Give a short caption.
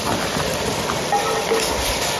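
Food frying and sizzling in a pan as it browns, a steady hiss with small clicks and ticks from stirring.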